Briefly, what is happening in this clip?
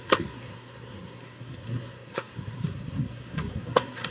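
Small sharp clicks and light knocks of a red insulated spade connector being worked onto a terminal and of hands handling parts inside a plastic fence-charger housing.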